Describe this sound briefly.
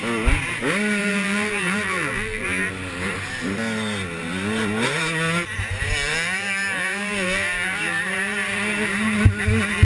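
KTM 125 two-stroke motocross bike's engine, recorded on the bike, revving up and falling back again and again as it is ridden and shifted round the track.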